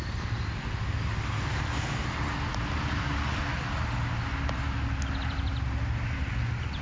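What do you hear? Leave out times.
Quad bike (ATV) engines idling together, a steady low rumble.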